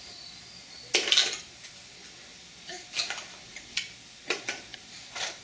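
Large plastic toy building blocks clacking and clattering together as a baby handles them: a loud burst of clatter about a second in, then a few shorter, separate clacks.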